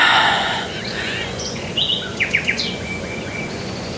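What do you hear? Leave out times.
A woman breathing hard in short, repeated breaths, as after a run. Birds call in the woods around her.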